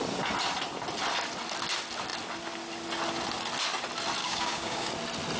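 Excavator bucket crushing and dragging demolition debris, with repeated cracks and crunches of splintering wood over the machine's running engine. A steady hum comes in about halfway through.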